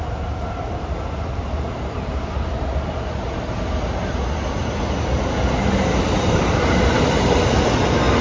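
Electric commuter train coming in and running alongside the station platform. Its rumble grows steadily louder, and several steady tones rise over it in the last few seconds.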